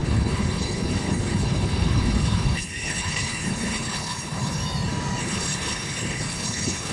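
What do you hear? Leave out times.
Freight train of gondolas and tank cars rolling past at close range: a steady rumble of wheels on rail, with high squealing tones from the wheels above it.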